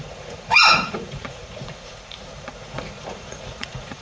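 A golden retriever puppy gives one short, high-pitched yelp about a second in, dropping in pitch at its end. Faint scratching and ticking from the pups crawling over their bedding continues around it.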